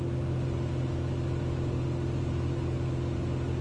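Cessna 182 Skylane's piston engine and propeller running steadily in flight, an even drone with a fixed pitch.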